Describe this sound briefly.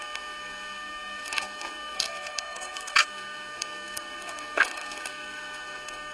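Scattered light clicks and taps of a glass snow globe and small parts being handled and fitted together.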